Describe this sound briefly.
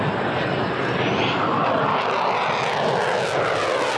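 Boeing EA-18G Growler's twin General Electric F414 turbofans in a loud fly-by.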